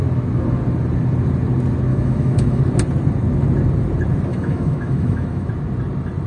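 Steady low rumble of road and engine noise inside a moving car's cabin. Two sharp clicks come about two and a half and three seconds in, and a faint, even ticking of about three a second starts around four seconds in.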